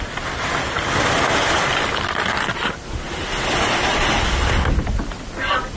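Water washing around a small aluminum boat's hull as it moves out from shore, rising and falling in two long swells, with a few light knocks in the middle.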